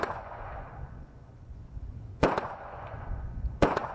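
Three shots from a Smith & Wesson M&P 9mm pistol, fired close to the microphone: the first, about two and a half seconds later a second, and a second and a half after that a third. Each is a sharp crack with a short ringing tail.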